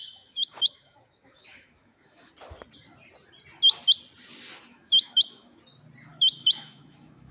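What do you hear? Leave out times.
Caged rain quail calling.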